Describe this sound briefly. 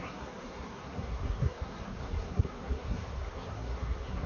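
Swarm of honeybees clustered on a man's face and chest as a bee beard, buzzing steadily.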